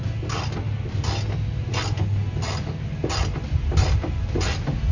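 Hand socket ratchet clicking in repeated strokes, about three every two seconds, as a bolt is backed out.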